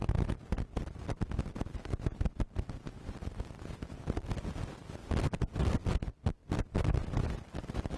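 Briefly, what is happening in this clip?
Wind buffeting the camera microphone: a loud, rough rushing that swells and drops irregularly.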